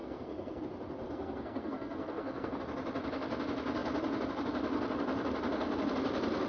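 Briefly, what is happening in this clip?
Steam locomotive Jb 1236 hauling a passenger train toward the listener.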